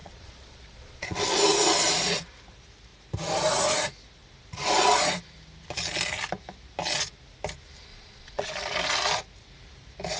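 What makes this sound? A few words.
squeegee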